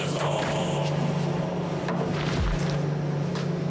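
Barracks dormitory room sound: a steady low hum with a few scattered knocks and rustles as soldiers make their beds, and a low thud about two and a half seconds in.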